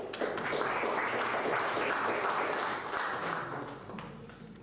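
Audience applauding, loud for about three seconds and then dying away.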